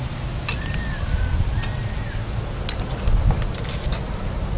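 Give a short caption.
Scattered sharp clicks of clam shells knocking together as they are handled in a plastic basket, over a steady outdoor hiss with a few short bird chirps.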